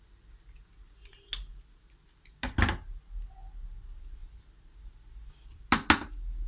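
Tools and small objects handled on a workbench: a sharp click about one and a half seconds in, a louder knock about two and a half seconds in, and two quick clicks near the end, over a low hum.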